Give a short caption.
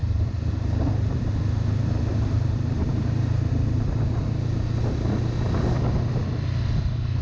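Honda CB500F's 471cc parallel-twin engine running steadily as the motorcycle is ridden, heard from the rider's helmet.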